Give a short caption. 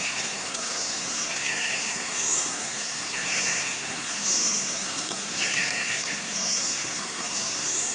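Forest ambience of wild animal calls.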